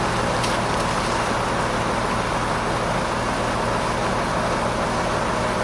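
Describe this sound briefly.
Heavy diesel engine of an articulated rock truck running steadily.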